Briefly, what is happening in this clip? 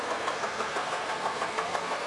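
Plastic cap molding machine running.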